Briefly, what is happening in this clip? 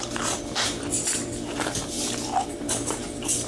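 Close-up chewing of crispy fried naem (Thai fermented sour meat), with irregular small crunches and mouth clicks.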